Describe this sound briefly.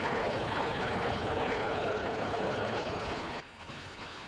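A long container freight train passes close by at speed: a steady rumble of wagons with clickety-clack from the wheels over rail joints.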